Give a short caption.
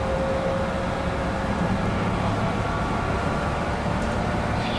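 MT64 traction motors of a JR West 221 series train, heard from inside the motor car, growling with a steadily rising whine as the train gathers speed. The rumble of the wheels on the rail runs under it.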